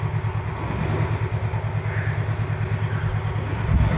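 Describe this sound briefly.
Birds calling.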